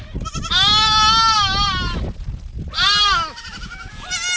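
Goats bleating in a pen: a long, wavering bleat lasting over a second, then shorter bleats about three seconds in and near the end.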